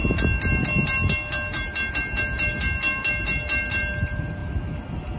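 Railroad grade crossing warning bell ringing rapidly, about three strikes a second, while the crossing gate lowers. It cuts off suddenly about four seconds in, as the gate arm comes to rest fully down.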